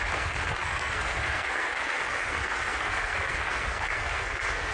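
Audience applauding steadily, a continuous patter of clapping across a large aircraft hangar.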